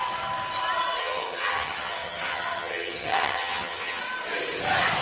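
A basketball being dribbled on a hardwood court, with a steady hum of arena noise and voices underneath.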